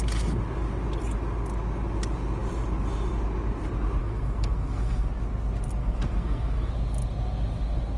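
Car running, heard from inside the cabin: a steady low rumble with a few faint clicks.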